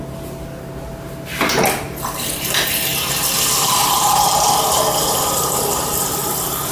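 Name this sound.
water dispenser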